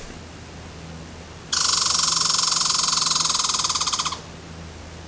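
An animal's loud, rapid rattling call, starting about two seconds in, lasting about two and a half seconds and cutting off sharply.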